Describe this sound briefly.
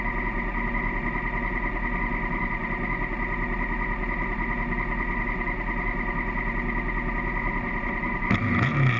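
Honda CRF1000L Africa Twin's 998 cc parallel-twin engine idling steadily with the bike at a standstill.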